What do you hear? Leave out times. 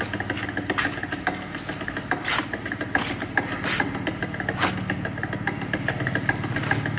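A motor or engine running steadily with a low hum.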